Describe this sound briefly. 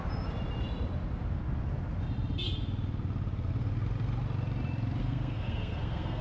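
Busy street traffic heard from a moving vehicle: a steady low engine and road rumble.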